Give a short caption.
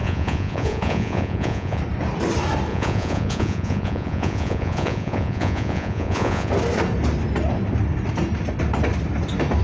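Freight train cars rolling past: covered hoppers and boxcars, their steel wheels clacking over rail joints with a steady rumble and frequent short knocks.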